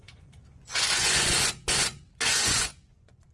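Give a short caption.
Cordless power driver running the winch mounting bolts into their nuts in a series of short bursts, with light clicks of hardware being handled between them.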